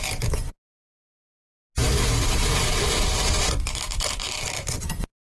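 Kitchen knife blade slicing through packed kinetic sand: a loud, gritty crunching scrape. It comes in two stretches, a short one at the start and a longer one from about two seconds in, each cut off suddenly.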